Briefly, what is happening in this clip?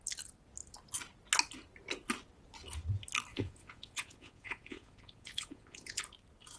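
Close-miked chewing and biting of French fries, with many sharp wet mouth clicks and crunches at an irregular pace.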